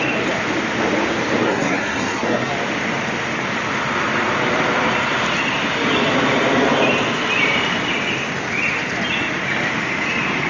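Steady outdoor background noise, with short high chirps now and then.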